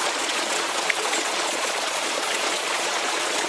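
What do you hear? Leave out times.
Shallow mountain creek flowing and trickling over rocks: a steady, even rush of running water.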